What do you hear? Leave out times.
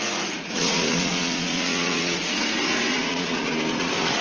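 Lancia-Ferrari D50's V8 racing engine at speed, its note climbing under acceleration and dropping sharply several times as the driver changes gear or lifts off.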